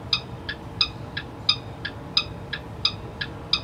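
School bus turn-signal flasher ticking steadily with the left turn signal on, about three ticks a second, alternating between two slightly different tones.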